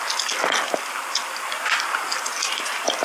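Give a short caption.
Bicycle rolling over a rough, gritty pathway: many irregular small clicks and crackles.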